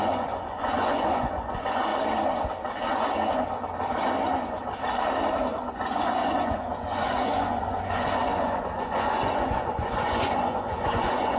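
Big-rig diesel truck engine running, heard played back through a laptop speaker, its sound swelling and fading evenly about every three-quarters of a second.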